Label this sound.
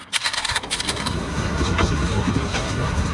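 wood rubbing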